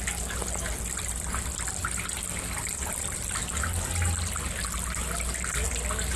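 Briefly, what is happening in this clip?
Thin water jets from a tabletop PVC-pipe fountain falling and trickling into a shallow tub of pebbles, a steady patter of small splashes over a low steady hum.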